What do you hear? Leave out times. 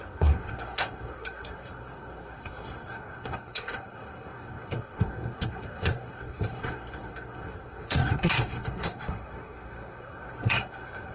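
Scattered clicks, taps and knocks of a cassette deck's metal and plastic casing and parts being handled and fitted back together.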